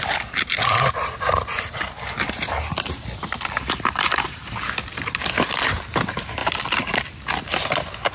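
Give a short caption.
XL American bully dogs play-wrestling on grass: a run of quick scuffles, knocks and clicks from paws and jaws.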